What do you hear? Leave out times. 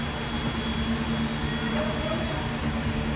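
A steady mechanical hum of room tone.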